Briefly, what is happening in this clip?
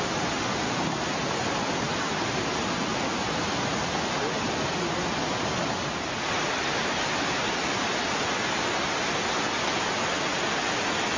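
Floodwater torrent rushing steadily, a dense, unbroken rush of fast-moving muddy water.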